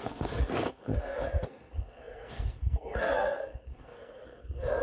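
Footsteps crunching through snow and brush, then two loud breathy exhales from a person out of breath after walking through the snow.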